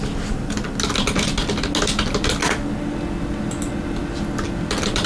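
Typing on a computer keyboard: two runs of quick keystrokes, the first starting a little after half a second in, the second near the end.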